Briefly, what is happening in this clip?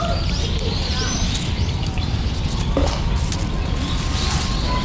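Small birds chirping repeatedly in the background, over a steady low rumble, with occasional crackles of dry leaves as a cat rolls and paws in them.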